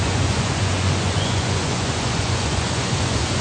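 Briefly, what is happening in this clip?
Steady, even rushing background noise, an outdoor ambience that holds unchanged throughout, with a low hum underneath and a few faint, short high chirps.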